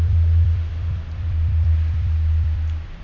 while windows are open, Maribor, Slovenia - ice